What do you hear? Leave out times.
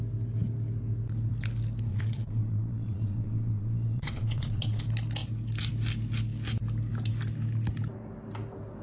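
Close-up wet handling of raw tuna eyeballs in bowls.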